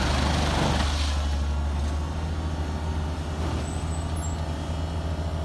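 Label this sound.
track tamper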